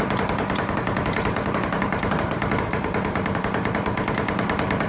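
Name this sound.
spatula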